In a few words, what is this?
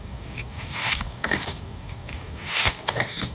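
playing cards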